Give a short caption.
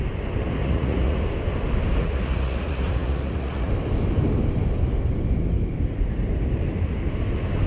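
Small ocean waves breaking and washing up the sand, with wind buffeting the microphone; the wash swells and eases a few times.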